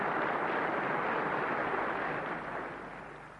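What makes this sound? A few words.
applause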